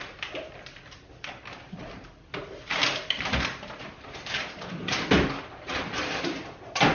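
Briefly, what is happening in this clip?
Kitchen handling noise around a refrigerator: its door opened and things moved about inside. Scattered clicks and knocks.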